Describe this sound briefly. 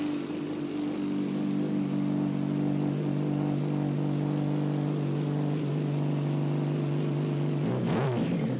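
Yamaha FZ1N's inline-four engine idling steadily through a Micron aftermarket exhaust, set up with a dyno-tuned Power Commander.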